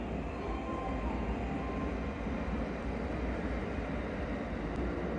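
JR West 521 series electric multiple unit running past along the platform track: a steady rumble of wheels on rails.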